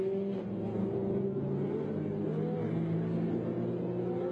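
Engines of GT racing cars driving past, a steady drone whose pitch rises and falls as the cars pass, rising again near the end as one accelerates.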